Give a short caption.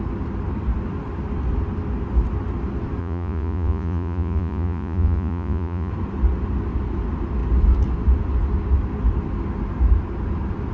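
Cabin noise of a Boeing 737 MAX 8 taxiing, heard beside its CFM LEAP-1B turbofan: a steady engine hum with a faint held tone over a low rumble from the wheels, with occasional bumps as the gear rolls over the slab joints.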